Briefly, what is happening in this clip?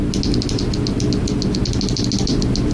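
A single loose Gateron Pro Glory Red linear switch (POK stem, nylon housing) pressed and released by hand over and over, its stem clacking at the bottom and top of each stroke, in quick runs of rapid presses and in slower single presses, as a test for spring ping.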